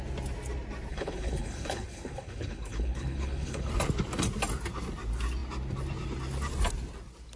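Off-road 4x4 crawling over a rocky trail: steady low engine and drivetrain rumble with frequent knocks, clunks and rattles as it bounces over the rocks. The sound drops off about seven seconds in.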